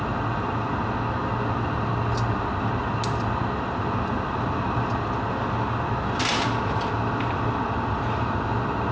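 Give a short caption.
Steady hum and roar of glass-workshop machinery, broken by a few brief clinks and scrapes of steel tools on the hot glass.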